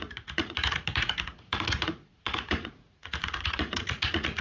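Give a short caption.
Royal Kludge RK R87 mechanical keyboard with its stock, unmodded RK Red linear switches and factory foam, typed on fast.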